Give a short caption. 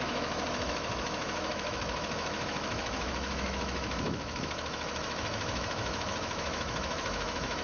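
City bus engine idling steadily at the curb, a constant hum with a few held tones.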